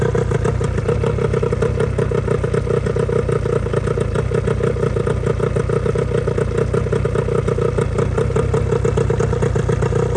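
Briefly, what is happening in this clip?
Johnson 15 HP two-stroke outboard engine running steadily out of the water on a garden-hose flush, with water and exhaust spraying from the lower unit.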